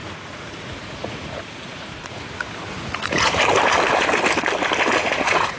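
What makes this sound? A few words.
water splashing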